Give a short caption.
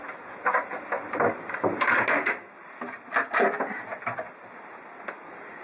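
Wooden cupboard door and hinged cabinet flap being opened and handled.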